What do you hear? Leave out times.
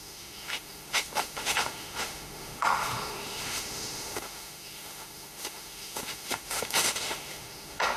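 Footsteps on a wooded disc golf course, with scattered sharp clicks and knocks.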